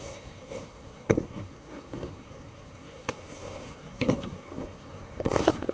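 An insect's steady, high, pulsing trill with a few faint sharp clicks, then footsteps in grass coming up close near the end.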